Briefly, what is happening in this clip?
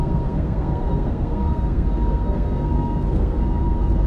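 Airbus A321neo cabin noise in flight: a steady, loud rush of airflow and engine noise, with a constant thin high tone running through it.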